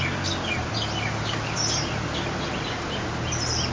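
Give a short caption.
Small birds chirping, many short high chirps throughout, over a steady low background hum.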